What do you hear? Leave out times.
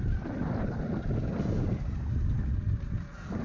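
Wind buffeting the microphone and a low rumble while a Sur-Ron electric dirt bike is ridden along a dirt trail, with a faint high electric-motor whine underneath.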